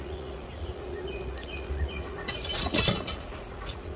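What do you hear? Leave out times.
Outdoor garden ambience: scattered birds chirping over a low wind rumble, with a faint steady hum that comes and goes.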